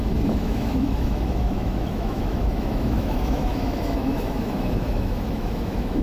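Hong Kong double-decker tram running along its street track, heard from the upper deck: a steady low rumble of the car and its wheels on the rails.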